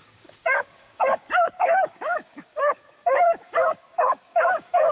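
Beagle hound baying in quick short calls, about a dozen at two to three a second, each rising and falling in pitch, starting just under a second in: the hound giving tongue while trailing rabbit scent.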